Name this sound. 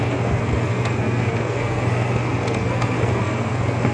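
band saw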